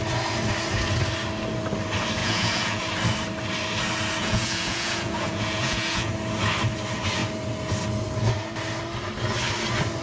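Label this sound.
shop vacuum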